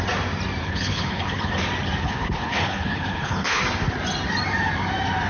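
Roosters crowing across a village over a steady outdoor background, with a short louder sound nearly three and a half seconds in.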